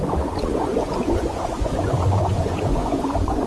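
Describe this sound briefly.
Air bubbling out of helmet-diving helmets, heard underwater: a dense, muffled bubbling and gurgling, with low rumbles that swell and fade.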